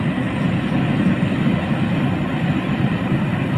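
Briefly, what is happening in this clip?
Handheld gas torch on a butane canister burning steadily, a continuous flame hiss as it heats a sickle's tang until the metal glows red.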